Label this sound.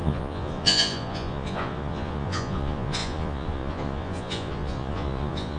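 utensils on bowl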